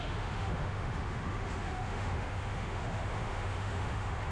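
Steady wind and road rush on a bike-mounted camera's microphone from a road bike riding at race speed, strongest in the low end.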